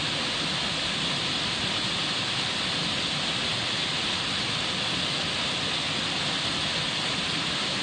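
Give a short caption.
Stream rushing over boulders in shallow white-water rapids: a steady, even rush of water with a bright hiss.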